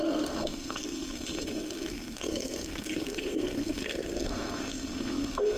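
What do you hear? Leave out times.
Water gurgling and sloshing steadily.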